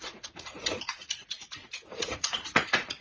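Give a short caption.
Close-miked eating sounds: two people chewing flatbread and smacking their lips in a quick, irregular stream, with chopsticks and spoons clicking against dishes.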